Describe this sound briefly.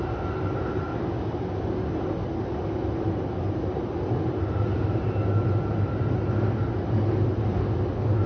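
London Underground Jubilee line 1996 Tube Stock train running underground, heard from inside the carriage.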